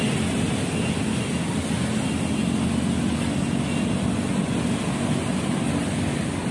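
Road traffic: a steady low rumble of passing vehicles.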